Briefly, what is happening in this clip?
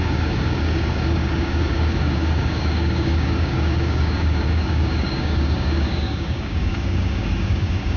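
Boeing 747-400's Rolls-Royce RB211 turbofans heard from inside the cabin while taxiing: a steady low rumble under several engine whines.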